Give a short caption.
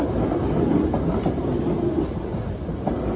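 Hankyu 8300 series electric train with a Toyo IGBT inverter arriving and slowing at a platform.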